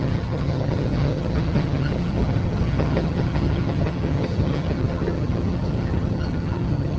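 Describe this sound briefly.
Freight train of tank cars rolling past: a steady rumble of steel wheels on the rails, with faint clicks through it.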